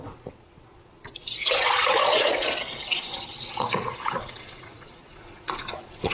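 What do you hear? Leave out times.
Orange cooking liquid poured from a saucepan into a glass measuring jug.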